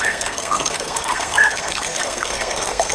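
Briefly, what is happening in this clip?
Water trickling and lapping, with a few short bird chirps and a thin, steady high-pitched tone.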